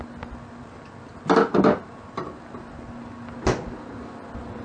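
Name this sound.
water tap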